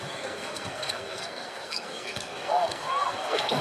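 Live basketball game sound from courtside: a ball bouncing on the hardwood floor over a low arena crowd hum, with scattered short squeaks and a few faint shouts about three seconds in.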